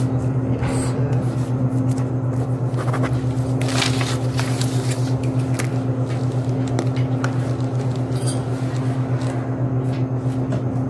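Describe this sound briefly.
A steady low hum throughout.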